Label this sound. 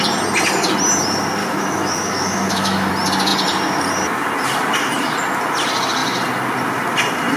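songbird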